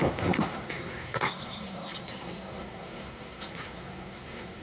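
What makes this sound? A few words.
scuffing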